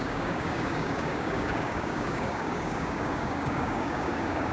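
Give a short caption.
City road traffic passing on wet tarmac, a steady tyre hiss and engine hum.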